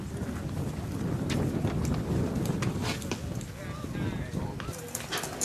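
Indistinct background voices from players and onlookers around a baseball field, with a few short pitched calls about four and five seconds in. Many scattered sharp clicks run through it.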